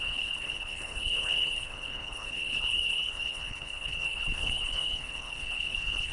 Gabrovtsi, Veliko Tarnovo, Bulgarien - Nature Night Concert
Cigales (and other insects?) in the village of Gabrovtsi.